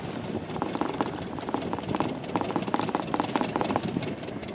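Small rubber dinghy under way: its motor running under a steady wash of noise, with water slapping against the hull in quick, irregular knocks.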